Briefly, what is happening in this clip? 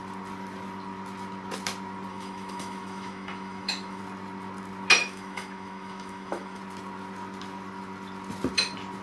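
Scattered clinks and knocks of dishes, about a dozen spread irregularly, over a steady electrical hum.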